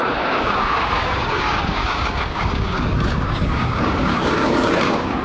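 Jet noise from a U.S. Navy Blue Angels F/A-18 Hornet's twin General Electric F404 turbofans as the jet flies past. A whine falls in pitch over the first two seconds or so, over loud, steady engine noise that swells slightly about five seconds in.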